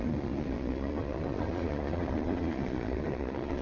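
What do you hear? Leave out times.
Freight cars rolling past at close range on a curve, tank cars giving way to autorack cars: a steady rumble of steel wheels on the rail with a continuous clickety-clack.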